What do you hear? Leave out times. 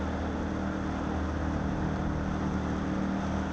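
A small boat's outboard motor running steadily, with wind and water noise.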